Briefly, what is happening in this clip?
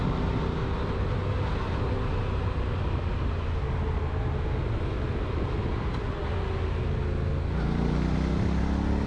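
Honda NC750X's parallel-twin engine running under way, accelerating several times with its pitch climbing.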